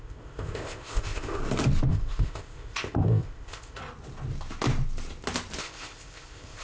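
Packaging crinkling and rustling as a bagged 3D-printer filament spool is unpacked by hand, with several short knocks and clicks of the spool and box being handled.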